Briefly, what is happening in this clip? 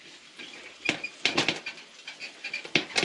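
Pieces of venison sizzling in a small metal frying pan on a little wood stove.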